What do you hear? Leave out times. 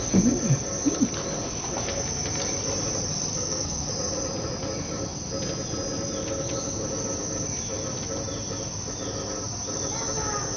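Steady high-pitched chorus of summer cicadas droning without a break, over a steady low hum.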